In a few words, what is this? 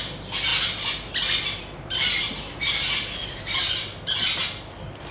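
parrot chick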